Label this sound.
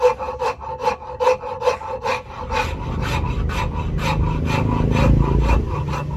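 rasp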